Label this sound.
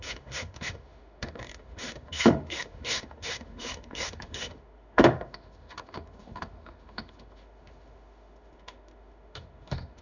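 ratchet wrench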